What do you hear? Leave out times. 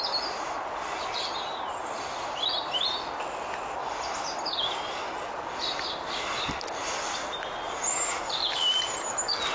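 Small birds calling with short, high chirps scattered throughout, over a steady, even hiss of outdoor background noise.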